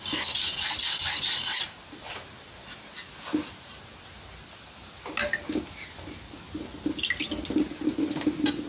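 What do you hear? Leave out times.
Chef's knife blade scraping back and forth across a whetstone.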